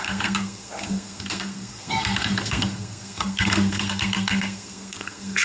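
Typing on a computer keyboard: faint key clicks in short quick runs with brief pauses between them.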